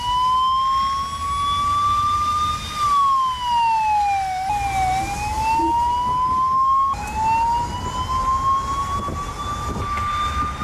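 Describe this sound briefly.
Emergency-vehicle siren wailing.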